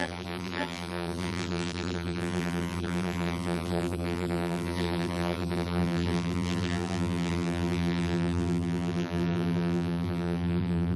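Small engine of a guide-railed ride car running steadily under way, heard from the driver's seat, with a low, even hum.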